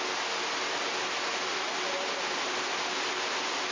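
Steady rushing of running or splashing water: an even, constant hiss with no breaks.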